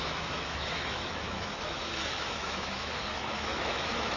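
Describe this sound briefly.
Engine of an amphibious car running steadily as it drives through water, with water rushing and splashing around the hull and a low hum whose pitch shifts slightly now and then.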